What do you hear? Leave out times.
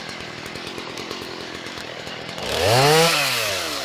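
Chainsaw started and run in several bursts, its engine pitch rising and falling as it revs and cuts into a standing tree's trunk.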